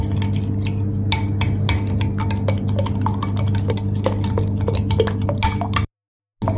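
Metal spoon whisking yogurt in a glass bowl, ticking and clinking against the glass in a quick, irregular run, over a steady low hum. The sound cuts out briefly near the end.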